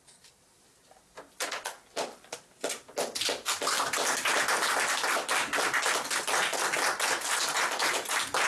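A small audience applauding in a room. A few scattered claps start about a second in and build to full steady applause, which thins out to a last few claps near the end.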